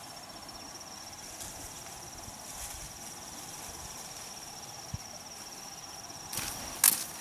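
An insect trilling steadily on one high, rapidly pulsing note over a fainter hum of forest background. Near the end come a few sharp rustling crunches, the loudest about seven seconds in.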